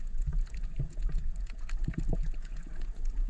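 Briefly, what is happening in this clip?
Underwater sound picked up by a camera below the surface: muffled water movement and gurgling with scattered small clicks and knocks.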